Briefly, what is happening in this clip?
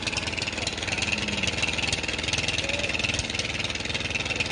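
Engine-driven flywheel chaff cutter running steadily, its stationary engine holding an even speed while it chops green fodder.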